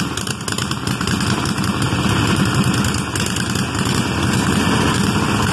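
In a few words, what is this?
garden tractor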